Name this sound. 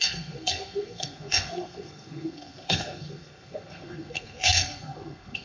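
lock pick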